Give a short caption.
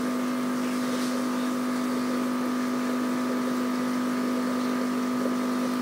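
Steady hum of aquarium equipment, one constant low tone with a fainter higher one above it, unchanging throughout, with a few faint ticks.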